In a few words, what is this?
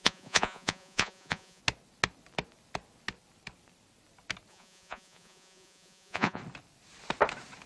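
sound effects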